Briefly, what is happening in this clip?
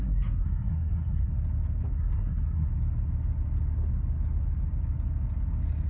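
Semi truck's diesel engine heard from inside the cab, pulling a heavy load away and shifting up through the gears.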